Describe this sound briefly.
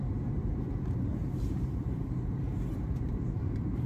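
Steady, deep cabin noise of a Ryanair Boeing 737 airliner on approach to land: engine and airflow noise heard from inside the passenger cabin.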